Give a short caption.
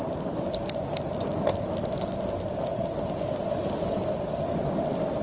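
Steady rush of wind over the microphone and tyre noise from a bicycle riding at about 20 mph.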